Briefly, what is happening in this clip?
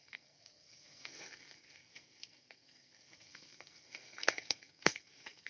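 Footsteps crunching and rustling through dry leaf litter and undergrowth: scattered light crackles.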